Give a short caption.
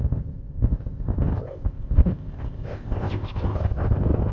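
Alpine mountain coaster sled running along its steel tube rails: a loud, continuous low rumble of the wheels with scattered clattering knocks. The rider's voice is heard at times.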